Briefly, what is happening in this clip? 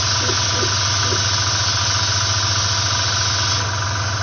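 Compressed air hissing steadily out of a diode laser cutter's air-assist nozzle, over a low steady hum.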